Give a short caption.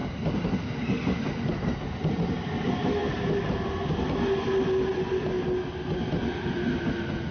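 Commuter electric multiple-unit train running along the station platform, growing louder as it arrives, its wheels clicking over the rail joints.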